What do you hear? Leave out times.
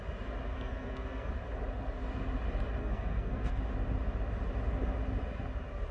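Steady low rumble of running engines and machinery, with a steady hum and a few faint clicks.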